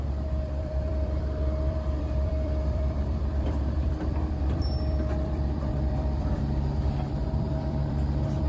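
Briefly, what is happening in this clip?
Caterpillar E120B tracked excavator's diesel engine running steadily under load with a steady whine on top, as it digs and loads dirt and rocks into a dump truck.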